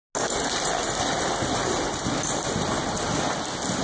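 Muffled hoofbeats of a horse loping on soft dirt arena footing, starting about half a second in.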